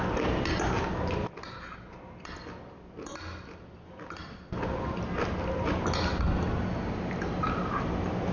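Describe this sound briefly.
Eating sounds: a metal spoon clinking and scraping against a glass baking dish as lomi noodles are scooped, in scattered short clicks.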